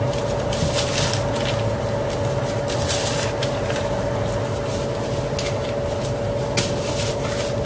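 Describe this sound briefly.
Gloved hands folding and pressing soft pastry dough over a diced-apple filling: scattered light rustles and soft taps over a steady background hum.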